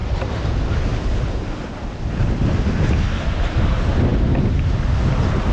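Wind buffeting the camera's microphone in an uneven, rumbling rush, with surf washing onto the beach beneath it.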